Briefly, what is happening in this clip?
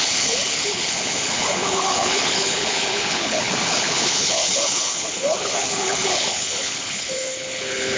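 C56 steam locomotive starting away slowly.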